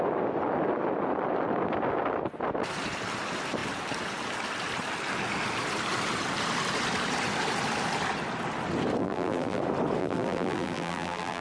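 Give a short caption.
Wind buffeting the microphone.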